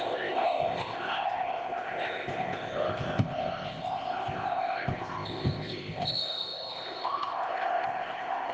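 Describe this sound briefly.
A basketball being dribbled on a hardwood gym floor during play, with a steady mix of players' and spectators' voices, echoing in a large gymnasium.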